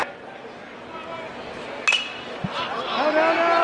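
A single sharp metallic ping about halfway through: a metal baseball bat hitting a pitched ball, sending a foul fly ball toward the first-base dugout. Faint crowd voices rise after it.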